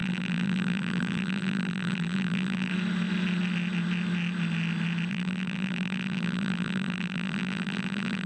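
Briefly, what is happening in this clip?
Quadcopter's electric motors and propellers whining steadily, heard close up from the drone's onboard camera. The pitch dips and rises several times as the throttle changes.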